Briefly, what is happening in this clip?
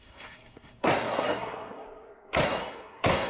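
Four shots from a 7.62×39 AR pistol.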